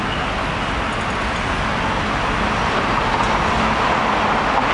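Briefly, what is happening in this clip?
Steady road traffic noise: a continuous wash of passing cars and other vehicles, with a low rumble under it.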